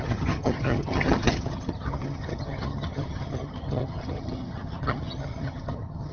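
A Boerboel and a Serbian Defense Dog playing chase, panting as they run, with a flurry of quick scuffles and thuds from about half a second to one and a half seconds in.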